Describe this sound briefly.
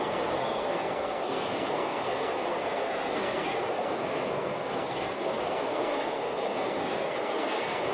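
A long JR Freight container train hauled by an EF210 electric locomotive passes at speed.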